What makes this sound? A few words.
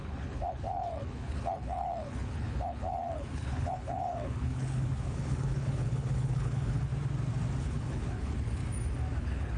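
spotted dove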